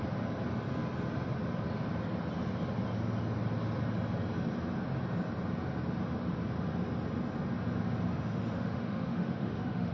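Steady jet aircraft noise: an even low rumble under a broad hiss.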